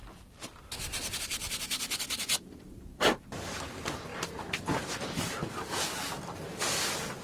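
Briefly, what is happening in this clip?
Rubbing and scrubbing sounds: scattered scuffs.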